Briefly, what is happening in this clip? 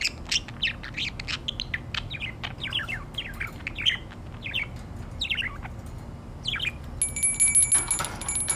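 Pet budgerigars chirping and warbling in a rapid, continuous stream of short, high chirps.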